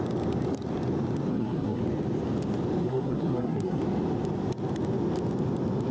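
Steady roar of engine and airflow noise heard inside an airliner's cabin in flight.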